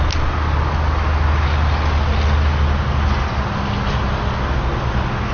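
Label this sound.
background noise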